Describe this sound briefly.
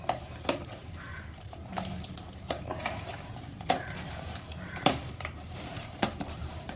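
Hands squeezing and kneading a sticky mash of banana and cassava flour in a plastic tub.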